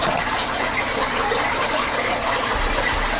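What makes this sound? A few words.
handling noise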